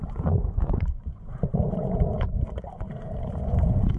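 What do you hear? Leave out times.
Muffled underwater rumble and gurgling heard through a submerged camera.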